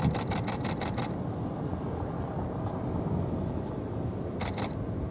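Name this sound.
camera shutter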